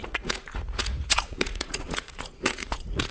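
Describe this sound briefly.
Raw basmati rice grains being chewed and crunched between the teeth, close to the microphone.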